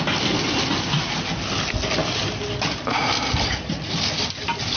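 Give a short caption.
Lumps of charcoal being tipped and handled into a metal coal stove, clattering and clinking irregularly against each other and the stove.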